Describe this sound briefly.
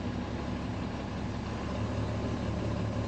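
On-board sound of a NABI 40-SFW transit bus's Caterpillar C13 inline-six diesel engine running as the bus drives, heard from inside the bus. The engine drone grows louder and softer by turns.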